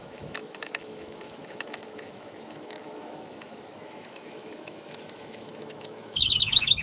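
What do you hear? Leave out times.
Birds chirping in two short rapid bursts, over sharp clicks and rattles of hands unscrewing and lifting off the plastic air filter cover on a push mower's Briggs & Stratton engine.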